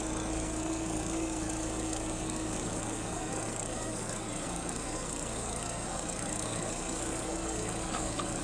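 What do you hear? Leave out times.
JCB 30 Plus mini excavator's diesel engine running steadily at a constant pitch while the machine works its boom and arm.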